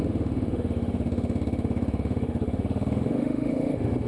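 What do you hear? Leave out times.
A 2005 DS650X quad's single-cylinder four-stroke engine running under way, loud and continuous.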